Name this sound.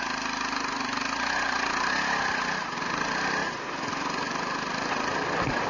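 motorcycle engine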